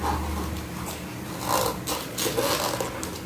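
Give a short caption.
Plastic cups and bowls being handled and set down on a tiled floor, a string of irregular knocks and clatters over a steady low hum.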